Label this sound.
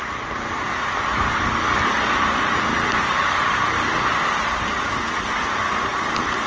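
wind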